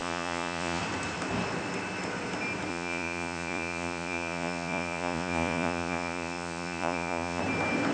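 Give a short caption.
Steady machine hum with a high whine, overlaid with frequent light clicks and taps from hand-tool work on a guillotine paper cutter's knife.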